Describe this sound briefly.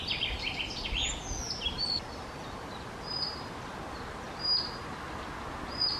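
Small songbirds calling.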